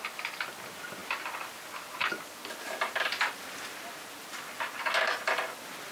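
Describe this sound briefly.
Kitchen knife cutting oranges on a wooden cutting board: irregular knocks and taps of the blade against the board, with light clinks of glass dishes being handled.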